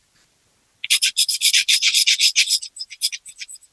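Derwent pastel pencil rubbing on watercolour paper in quick back-and-forth strokes, about nine a second. It starts about a second in and thins to a few scattered strokes near the end.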